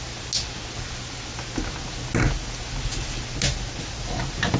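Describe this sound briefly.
Scattered sharp clicks and taps of a small screwdriver and fingers against a hard drive's metal top cover while working through the label to reach a hidden screw.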